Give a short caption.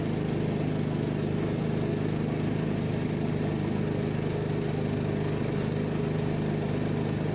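Peque-peque boat's small long-tail outboard engine running steadily under way.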